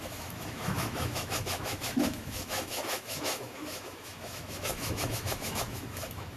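Knife blade carving and scraping a groove into a hard foam fishing buoy, in repeated short rasping strokes, with one louder knock about two seconds in.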